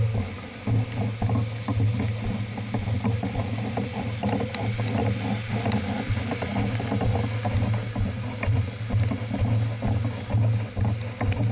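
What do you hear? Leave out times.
Bicycle with a flat rear tyre being wheeled over wet pavement, picked up through a handlebar-mounted GoPro Hero 2 in its housing: a steady low rumble with an uneven, rapidly changing level and many small knocks and rattles.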